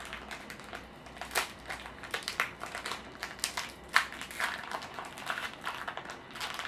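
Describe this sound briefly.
Small sample packet being crinkled and torn open by hand: a run of irregular crackles and sharp snaps.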